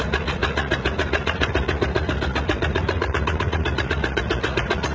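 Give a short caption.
A heavy machine's diesel engine running steadily.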